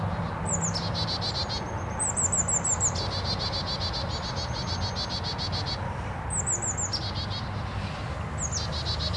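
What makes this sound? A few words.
animal call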